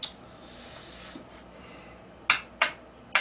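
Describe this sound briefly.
Chopsticks clicking against a takeout food bowl.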